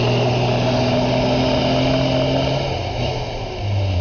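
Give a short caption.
Heavy diesel Hino coal-hauling dump trucks running along a haul road, their engines holding a steady note.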